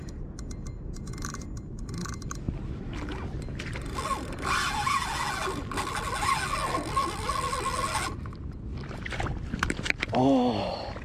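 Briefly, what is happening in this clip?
Spinning reel's drag buzzing in two long runs as a big sturgeon pulls line off against it, between stretches of reeling clicks and rough rod-handling rumble.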